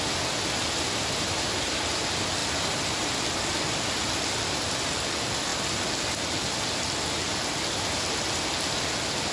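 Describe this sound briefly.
Heavy rain falling steadily onto wet, puddled paving: a dense, even hiss of drops splashing on the ground.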